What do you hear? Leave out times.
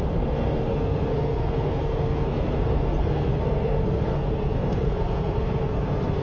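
Semi truck's diesel engine and tyre and road noise heard inside the cab, a steady drone while cruising at highway speed.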